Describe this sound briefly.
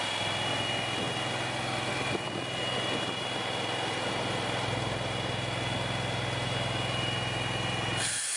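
X-Air SC70 portable air compressor running steadily on its small petrol engine, with a steady whine over the engine note.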